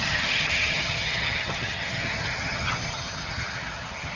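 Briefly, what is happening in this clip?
Motor and drivetrain of a homemade tracked RC vehicle on skis, driving through snow: a high whine that swells and fades with the throttle.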